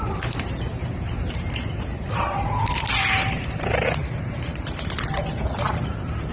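Severe macaw biting and cracking peanut shells with its beak: scattered sharp crunching clicks, with a quick cluster of them near the end.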